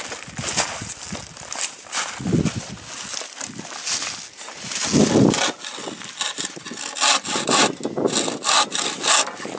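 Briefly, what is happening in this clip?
Hand saw cutting through a piece of plywood, back-and-forth strokes rasping through the wood.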